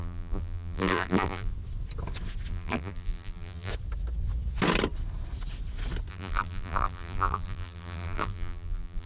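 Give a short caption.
Scattered metal clinks and knocks from hand tools worked on the rusty rotor shaft of an electric water pump motor, over a low background hum.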